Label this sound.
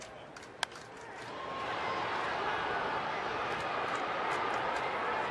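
baseball bat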